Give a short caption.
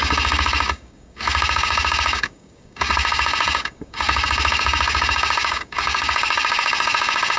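Airsoft gun firing on full auto, a rapid stream of shots in repeated bursts.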